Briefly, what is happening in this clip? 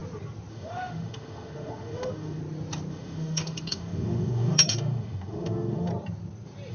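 Metal tools clinking on an automotive air-conditioning compressor as it is unbolted: scattered sharp clicks.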